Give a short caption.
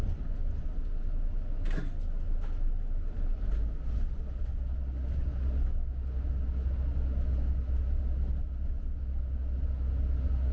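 Steady low rumble of a moving double-decker London bus, engine and road noise heard from inside the bus, with a couple of brief clicks or rattles.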